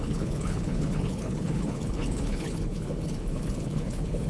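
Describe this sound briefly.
Daewoo BS106 bus's diesel engine running steadily with road noise as the bus drives along, heard from inside the cabin as a continuous low drone.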